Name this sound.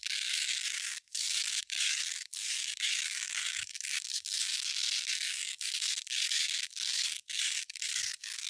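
velcro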